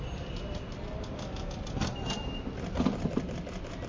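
Busy airport curbside ambience: a steady rumble of road traffic with scattered clicks and rattles, two brief high-pitched tones, and faint voices about three seconds in.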